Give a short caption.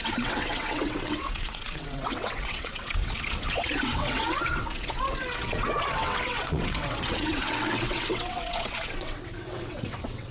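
Water poured from a bowl into a plastic watering can, splashing and trickling.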